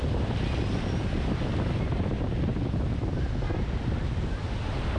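Small waves breaking and washing up on a sandy beach, with wind buffeting the microphone in a steady low rumble.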